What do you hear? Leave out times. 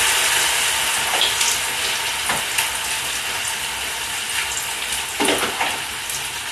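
Pieces of tuna fish are lowered into a pot of hot oil, which breaks into a sizzle that slowly dies down.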